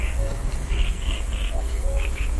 Văcărești swamp, bucharest, romania - walking
crazy.
2 x dpa 6060 mics (fixed on ears).